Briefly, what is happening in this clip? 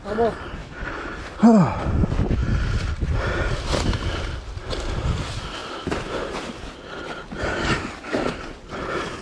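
Mountain bike ridden down a rocky dirt singletrack: continuous tyre and trail noise with many knocks and clatter from the bike over rocks and roots.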